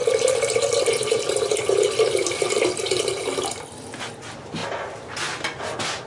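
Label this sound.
pouring water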